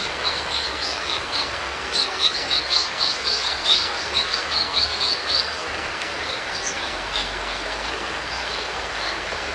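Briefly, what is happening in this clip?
Shallow river running over stones, a steady rushing, with small birds chirping high over it.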